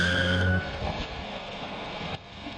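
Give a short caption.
Car engine running with a steady low hum.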